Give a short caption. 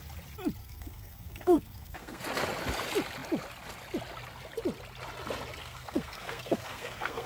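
Shallow stream water trickling.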